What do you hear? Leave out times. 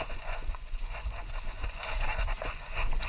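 Footsteps scuffing over rocks and dry ground while brush scrapes against the walker, irregular clicks and scrapes with no steady rhythm, over a low rumble of handling on the microphone.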